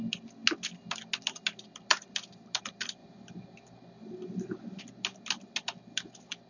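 Typing on a computer keyboard: two bursts of quick key clicks with a pause of about a second and a half between them.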